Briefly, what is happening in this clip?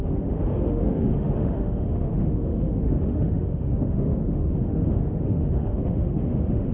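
Wind noise from the airflow of paragliding flight hitting a GoPro Hero 4 Black's microphone.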